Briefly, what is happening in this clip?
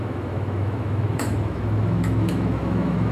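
Steel ladle clinking against the pot and plate while yogurt is spooned over dahi vadas.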